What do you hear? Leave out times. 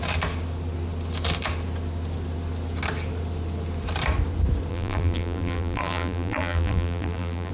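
Chef's knife cutting down through an onion onto a wooden cutting board.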